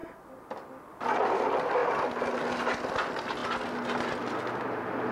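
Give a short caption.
Hard plastic wheels of a toddler's ride-on trike rolling over a concrete patio.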